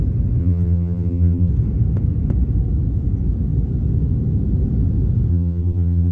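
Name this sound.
airplane cabin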